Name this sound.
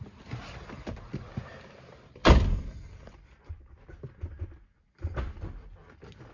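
car door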